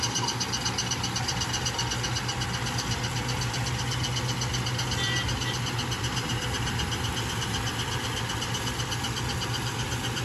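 Tractor diesel engine running steadily at speed, driving a tractor-mounted straw reaper, with a fast, even rattle of the machine over the engine's hum.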